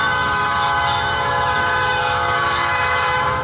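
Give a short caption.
Diesel freight locomotive horn blowing for a grade crossing in three blasts.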